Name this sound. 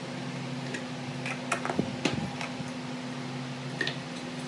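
recoil starter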